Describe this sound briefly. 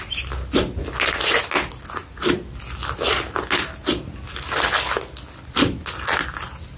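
Pink slime mixed with foam beads being squeezed and kneaded by hand.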